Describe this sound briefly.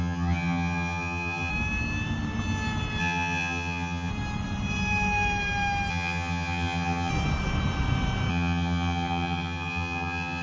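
Electric motor and propeller of a radio-controlled model airplane whining overhead.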